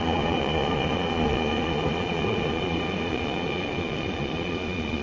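Dhaka Metro Rail MRT Line 6 train at the platform: a steady high-pitched whine over a rumble, slowly getting quieter.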